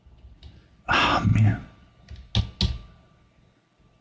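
A man's breathy sigh into a close microphone about half a second in, followed a moment later by two short clicks.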